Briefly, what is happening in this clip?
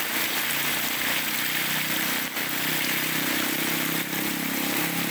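Heavy typhoon rain pouring onto pavement and a roadside curb, with water running along the edge, a steady hiss throughout.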